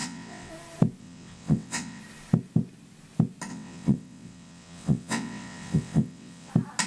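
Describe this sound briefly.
Hugh Tracey kalimba played percussively.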